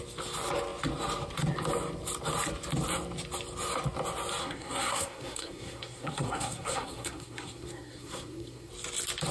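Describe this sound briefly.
Sheet of origami paper being folded and creased by hand: faint rustling.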